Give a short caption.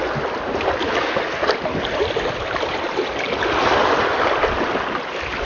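Small sea waves lapping and washing over shoreline rocks.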